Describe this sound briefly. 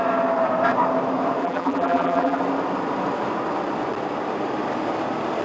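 A car driven on a race circuit, heard from inside the cabin: a steady rush of engine and tyre noise.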